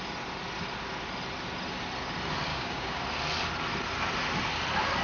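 John Deere combine harvester running steadily while harvesting soybeans, its diesel engine and threshing machinery making a continuous drone. The sound grows gradually louder as the combine comes nearer.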